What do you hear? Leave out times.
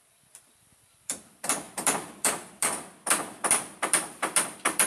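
Hammer striking wood in carpentry work: two separate blows.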